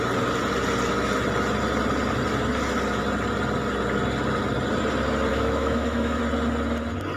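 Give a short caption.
Off-road 4x4's engine running steadily at low revs as it crawls through a shallow rocky river, with tyre and water noise underneath.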